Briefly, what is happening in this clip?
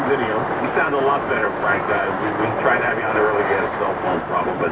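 Talk-radio speech playing on the radio inside a moving vehicle's cab, over steady road noise.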